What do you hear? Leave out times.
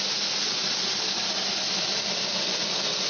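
RS256B CCD rice colour sorter running just after being switched on.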